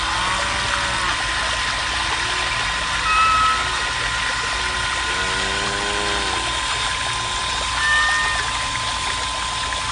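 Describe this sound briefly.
Miniature electric water pump running steadily with a thin high whine, water pouring from its hose into a small pool. A few short pitched calls come and go over it.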